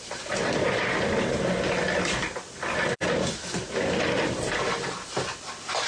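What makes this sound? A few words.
tape runner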